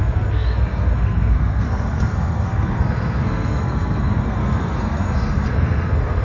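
Steady low rumbling background noise, with a few faint, short bird chirps above it in the first few seconds.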